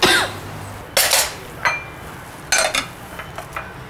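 A short cough right at the start, then ceramic plates and bowls clinking as they are set down and handled, in a few sharp clinks about a second apart with small clicks after.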